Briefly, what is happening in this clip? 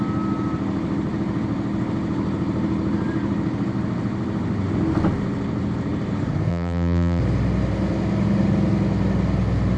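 On board a 1999 NovaBus RTS transit bus.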